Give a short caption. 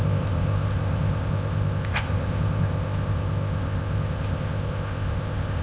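Excavator diesel engine running at a steady idle, heard from inside the cab as an even low drone. A few light clicks sound over it, from the buttons on the cab monitor's keypad being pressed.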